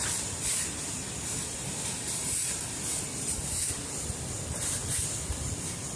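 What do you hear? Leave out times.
Short shovel chopping and scraping into dirt, about eight sharp crunches at irregular intervals.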